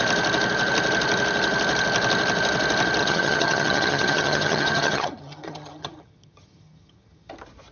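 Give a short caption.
Brother electric sewing machine running fast on a zigzag stitch through hair wefts, with a steady high motor whine that rises as it starts.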